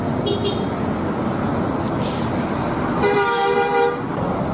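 Bus horn sounding one held chord for about a second, a little over two and a half seconds in, over steady engine and road traffic noise. A brief high beep comes less than half a second in.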